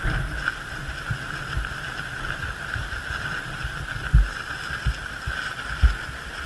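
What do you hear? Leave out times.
Wind buffeting the microphone in uneven gusts.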